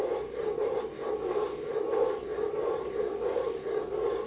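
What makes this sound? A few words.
spoon stirring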